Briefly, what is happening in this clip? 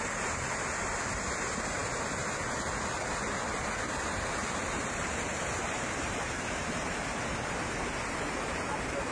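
Waterfall plunging into a pool below: a steady, even rush of falling water.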